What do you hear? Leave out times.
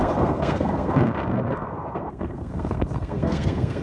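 Loud, gusting wind rush on the microphone of a handheld camera while skiing downhill, with skis sliding over the snow underneath.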